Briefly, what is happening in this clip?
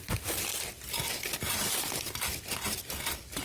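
A metal digging blade chopping and scraping into dry, crumbly soil: irregular crunching strikes, a few of them sharper, with loose earth scraping and falling between them.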